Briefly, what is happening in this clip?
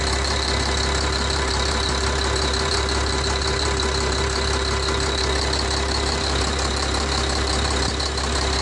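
SDLG wheel loader's diesel engine idling steadily, heard close up in the engine bay with its fan and drive belts turning.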